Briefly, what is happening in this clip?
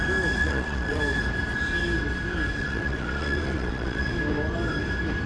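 Freight cars of a passing freight train rolling by with a steady low rumble, and wheel squeal holding one high-pitched tone throughout.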